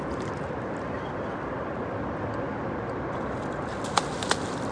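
Hooked fish thrashing and splashing at the water's surface, over a steady rumble of traffic on the bridge overhead; two sharp slaps come about four seconds in.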